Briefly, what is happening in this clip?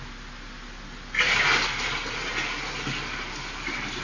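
Dissolved sugar water poured from a pot into a bucket.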